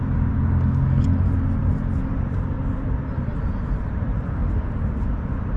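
A car running and moving off. A steady low engine hum is strong for the first couple of seconds and then fades back into even road noise.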